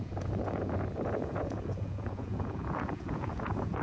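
Wind buffeting the microphone over a steady low hum, with a few sharp clicks near the end.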